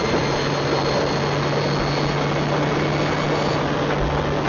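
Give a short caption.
Inside the cockpit of the Venturi Buckeye Bullet 2 hydrogen fuel-cell electric streamliner at speed: the electric drive's whine climbs steadily in pitch over a loud rush of wind and rolling noise.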